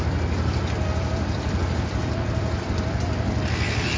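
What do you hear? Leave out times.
A Trek mountain bike's rear freehub ratcheting in rapid, continuous clicks as the cranks are turned by hand on a repair stand.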